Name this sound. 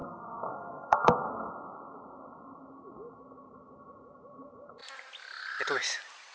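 slowed audio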